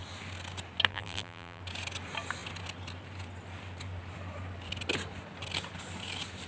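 Small knife cutting a vegetable held in the hand, giving a few scattered light clicks and scrapes as small pieces are sliced off, over a faint steady hum.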